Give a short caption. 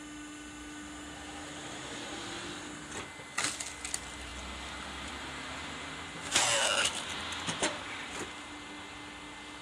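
Electric log splitter running with a steady hum as its blade presses down into a log.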